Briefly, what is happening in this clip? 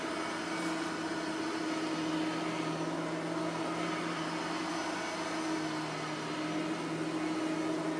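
Bissell 3510 bagged upright vacuum cleaner with its 9-amp motor running on carpet, a steady motor whine with the brush roller spinning. The brush roller bearings are freshly greased, so there is no scraping.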